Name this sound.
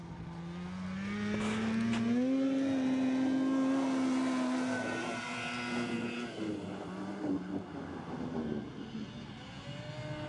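snowmobile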